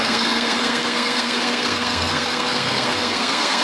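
Russell Hobbs countertop blender running steadily at full speed, grinding roasted hazelnuts and cane sugar into a powder.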